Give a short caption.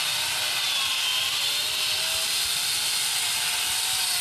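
Grinder saw (an angle grinder fitted with a small chainsaw bar) running steadily while cutting into a dead coconut tree trunk; its motor whine sags and recovers in pitch again and again as the chain bites into the wood.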